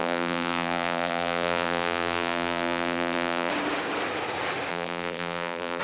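Sea King helicopter's turbine engines and rotor running as it hovers nearby and then flies off, the sound growing fainter near the end.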